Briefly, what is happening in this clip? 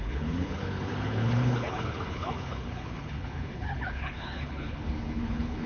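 Steady low rumble of wind and traffic in an open-air parking lot.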